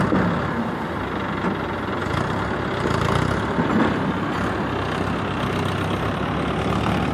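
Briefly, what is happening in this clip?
Diesel engines of a backhoe loader and a farm tractor running.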